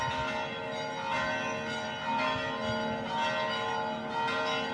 Soundscapes > Urban
Nice - Church Bells Nice, France
Recorded on an iPhone SE from a top floor window.